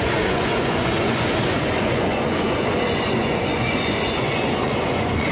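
A blue EF510 electric locomotive towing an unpowered locomotive passes close by, its wheels rumbling and clattering on the rails, with thin high wheel squeals in the middle of the pass.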